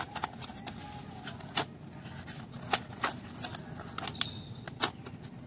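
Small plastic pencil sharpener and the moulded plastic tray of a colour-pencil kit handled, with irregular sharp plastic clicks and taps as the sharpener is pressed into its slot in the tray. The clicking stops a little after four and a half seconds in.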